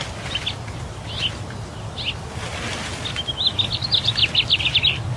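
A songbird singing: a few short, falling chirps, then a fast run of rapid notes about three to four and a half seconds in, the loudest part. A steady low hum runs beneath.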